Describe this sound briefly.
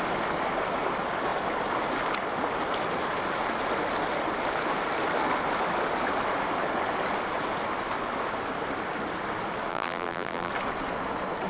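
A rocky mountain stream rushing and pouring over boulders in a steady, loud rush of water.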